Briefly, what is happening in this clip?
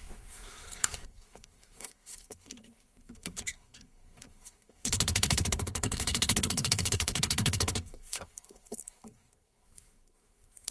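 Hand-forming thin aluminium sheet over a wooden form block: scattered clicks, taps and rubbing as the metal is bent and steel C-clamps are handled.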